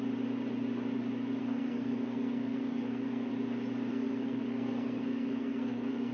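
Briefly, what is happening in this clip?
Steady machine hum with a low, even tone that does not change, and a few faint clicks.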